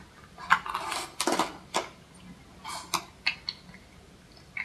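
A cat gnawing on dried silvervine (matatabi) fruit: faint, irregular crunching and clicking.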